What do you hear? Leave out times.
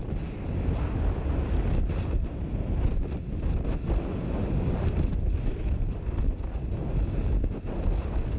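Wind rushing over a skydiver's head-mounted camera microphone while descending under an open parachute: a loud, low rumble that swells and dips unevenly.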